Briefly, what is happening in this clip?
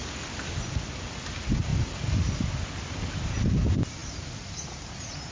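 Outdoor rural ambience: uneven low rumbling bursts.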